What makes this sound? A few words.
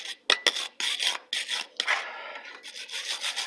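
wire brush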